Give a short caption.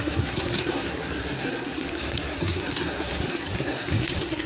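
Bicycle being ridden over a rough dirt and gravel track: a steady tyre hum with scattered clicks and rattles, and a low irregular rumble.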